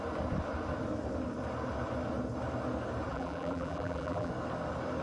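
Backpacking canister stove burner running with a steady roar under a pot of heating water.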